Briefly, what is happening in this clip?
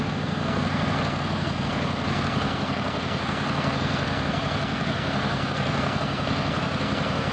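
Billy Goat Z3000 stand-on blower's 35 hp Briggs & Stratton engine and fan running steadily at low throttle.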